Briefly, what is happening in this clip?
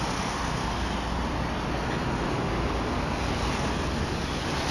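Roadside traffic with trucks and cars going by.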